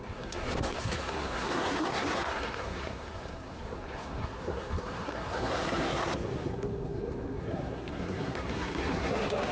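Water washing against shoreline rocks and wind on the microphone, with a sharp knock just under half a second in.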